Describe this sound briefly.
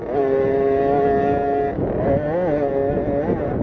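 A 50cc two-stroke motocross minibike engine running under throttle.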